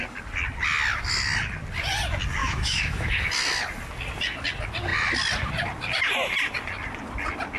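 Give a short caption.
A mixed flock of mallards, geese and black-headed gulls calling, with many short calls overlapping throughout and some gliding in pitch.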